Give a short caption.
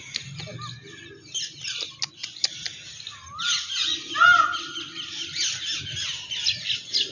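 Several birds calling and chirping.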